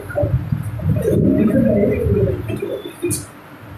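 A pigeon cooing, a low wavering call starting about a second in, over quiet classroom room noise.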